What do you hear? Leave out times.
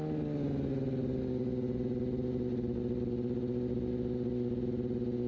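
Suzuki GSX-R sportbike's inline-four engine revved through a Voodoo aftermarket exhaust.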